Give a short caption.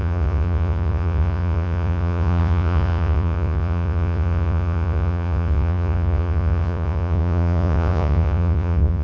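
Honda Beat scooter's single-cylinder engine running steadily while riding, mixed with wind and road noise at the rider's chest. Other traffic swells past now and then.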